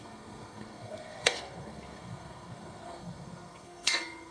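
A metal spoon scraping chopped kidney and gizzard out of a plastic bowl into a stainless steel pot, over a faint frying sound. Two sharp knocks of the spoon against the pot, about one and a half seconds in and near the end; the second rings briefly.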